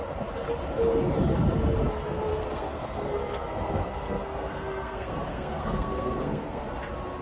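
Keikyu 1000-series electric train under way, heard from the driver's cab: the whine of its Siemens IGBT inverter and traction motors slowly falling in pitch over the running rumble and scattered clicks of the wheels on the rails.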